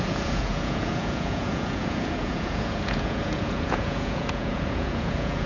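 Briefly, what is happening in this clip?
Steady urban traffic noise, an even hum of passing road vehicles.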